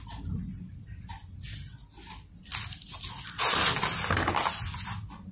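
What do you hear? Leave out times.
Sheets of a printed paper question booklet rustling as they are handled and turned.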